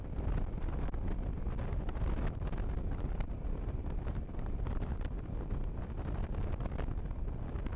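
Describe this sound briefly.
Heavy wind buffeting on a motorcycle rider's helmet-camera microphone at speed, a loud, rumbling rush with the motorcycle running underneath.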